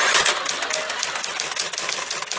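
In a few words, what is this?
typewriter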